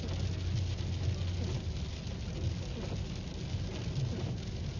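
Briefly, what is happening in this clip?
Rain falling on a car's roof and windshield, heard from inside the moving car over steady engine and tyre noise.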